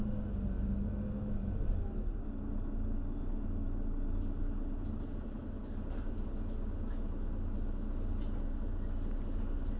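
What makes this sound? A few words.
bus engine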